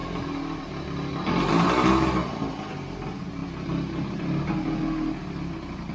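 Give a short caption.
A 1929 Scott Flying Squirrel's two-stroke twin engine running just after its first start following restoration.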